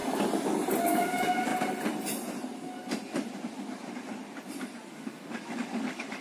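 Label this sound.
train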